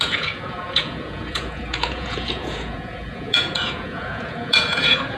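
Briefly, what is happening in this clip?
Metal spoon and fork clinking and scraping against a plate while eating: an irregular series of sharp clicks.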